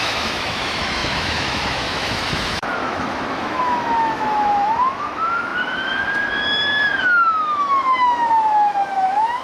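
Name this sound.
siren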